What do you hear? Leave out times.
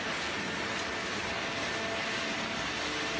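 Fully automatic horizontal hydraulic cardboard baler running: a steady mechanical din with a hum from its motor.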